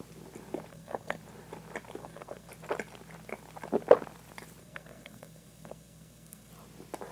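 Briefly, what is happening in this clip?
Close-miked eating sounds of very soft, gooey French toast with whipped cream.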